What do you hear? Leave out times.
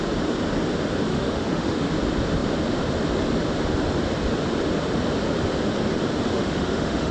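Steady rushing of a fast-flowing river current.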